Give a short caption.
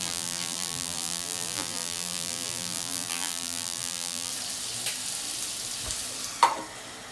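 Tandoori-marinated chicken legs sizzling as they fry in oil in a pan, with a few light scrapes of a metal spoon.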